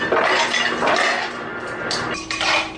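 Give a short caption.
Refrigerator door dispenser filling a tumbler.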